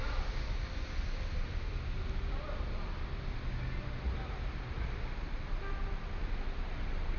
Sichuan Road, Shanghai - Small streets at night
Small streets at night, Traffic Sound, Old small streets, Narrow channel, Binaural recordings, Zoom H6+ Soundman OKM II